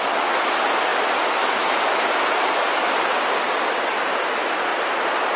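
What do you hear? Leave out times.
Rushing river water: a fast, rain-swollen river pouring over rocks in white-water rapids, a steady, unbroken noise.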